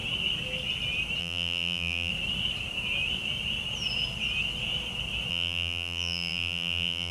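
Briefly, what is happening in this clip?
A dense chorus of frogs trilling steadily, with scattered short high bird chirps.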